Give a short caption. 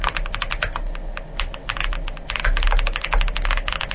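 Fast, continuous typing on a Wuque Studio Freya Ultra custom mechanical keyboard: factory-lubed Kaocera Cupid linear switches under GMK Tenshi ABS keycaps, in a spring- and gasket-mounted case with an aluminium outer and polycarbonate inner plate.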